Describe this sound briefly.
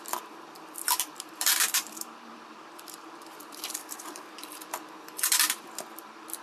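Clear packing tape being handled and laid over cardboard: crinkling and clicking of the plastic tape.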